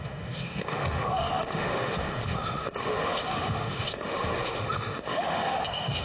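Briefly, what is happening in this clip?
Tennis rally on an indoor hard court: sharp racquet strikes on the ball and short shoe squeaks over a steady arena background.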